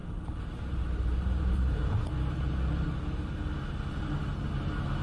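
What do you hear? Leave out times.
Car driving along at a steady pace.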